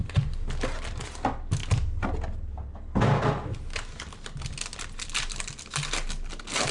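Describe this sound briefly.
Gloved hands tearing open Panini Mosaic football card packs, their plastic wrappers crackling and crinkling in several long stretches.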